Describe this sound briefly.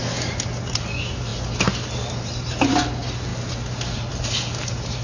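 Split firewood pieces knocking against the steel firebox of a grill built from an old compressor tank as they are set onto the fire.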